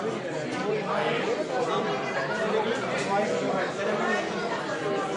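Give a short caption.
Steady chatter of many people talking at once, no single voice standing out.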